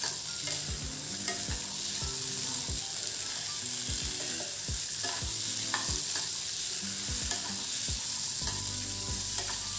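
Boiled black chickpeas sizzling in oil in a kadhai while a spatula stirs them, with repeated short scrapes and knocks of the spatula against the pan. The chickpeas are being sautéed over a medium gas flame.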